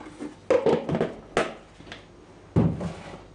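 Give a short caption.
Kitchen items being handled on a countertop: a run of knocks and clunks.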